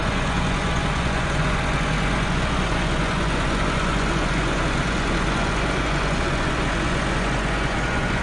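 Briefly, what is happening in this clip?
Massey Ferguson 385 tractor's four-cylinder diesel engine running steadily under load, pulling a potato digger that is lifting potatoes from the soil.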